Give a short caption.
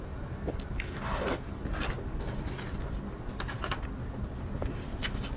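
Close-miked chewing and biting of a soft dessert, with scattered short mouth clicks.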